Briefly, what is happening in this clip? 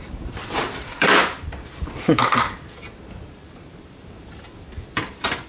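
Irregular clicks, taps and knocks of a disassembled PS4's metal chassis, shield and loose parts being handled on a workbench, with a small screwdriver picked up and put to work.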